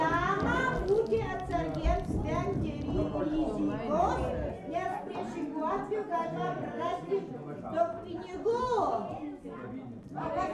Lithuania, Sudeikiai, drunken christmas people
some drunken santa with drunken hare in drunken crowd
27 December